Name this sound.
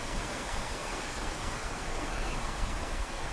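ocean surf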